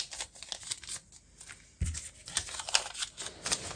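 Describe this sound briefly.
Paper being folded and handled by hand: an irregular run of crinkling and rustling, with a few brief pauses.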